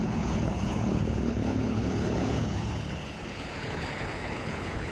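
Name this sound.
bus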